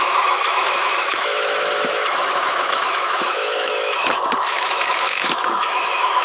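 RC dump truck's small electric drive motor and gearbox whining over a steady background hum, buzzing in three short spurts as the throttle is applied. There are scattered clicks and a brief rattling scrape about halfway through as it rolls over the dirt.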